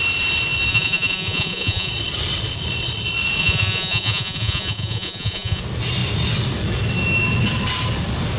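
Steel wheels of a passing freight train squealing against the rails on a tight curve: several high, steady squeal tones come and go over the low rumble of the rolling cars. The highest squeal stops about five and a half seconds in.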